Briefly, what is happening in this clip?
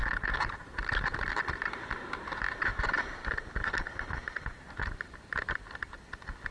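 Skis scraping and chattering over hard-packed groomed snow on a downhill run, with a steady hiss and many small knocks from the body-worn camera.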